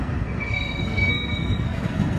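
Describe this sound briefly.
Freight cars of a passing BNSF train rolling by: a steady rumble of steel wheels on rail with scattered knocks and clicks, and a few short high wheel squeals.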